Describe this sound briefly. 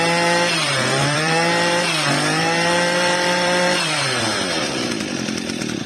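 26cc two-stroke brush cutter engine revved to high speed, held there with two brief dips in revs.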